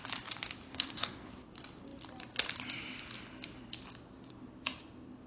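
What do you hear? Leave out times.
Foil wrapper of a Pokémon TCG booster pack crinkling as it is handled and torn open.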